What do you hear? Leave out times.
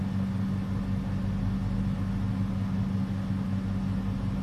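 A steady low electrical or motor hum, even and unchanging throughout.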